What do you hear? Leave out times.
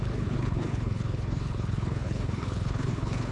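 Motor vehicle engine running steadily while driving over a rough, rocky off-road track, under a heavy low rumble that does not let up.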